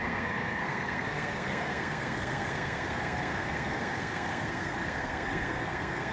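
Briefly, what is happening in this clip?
W7-series Shinkansen passing through the station at high speed: a loud, steady rush of wind and wheel-on-rail noise with a steady high whine on top. It starts abruptly at full loudness.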